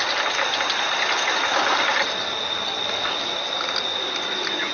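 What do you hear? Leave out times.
Breaded cutlet sizzling and crackling in hot frying oil.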